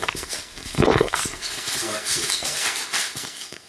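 Sucking a thick matcha bubble tea with coffee cubes up a wide straw: two loud slurps about a second apart, then quieter mouth sounds.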